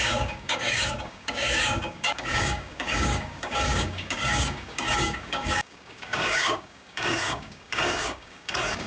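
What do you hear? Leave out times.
Hand file rasping back and forth across a cast-iron hibachi frame, grinding down casting marks.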